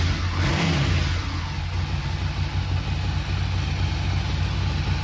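Ducati Scrambler 800's 803cc V-twin running in neutral, with a short blip of the throttle about a second in, then a steady idle.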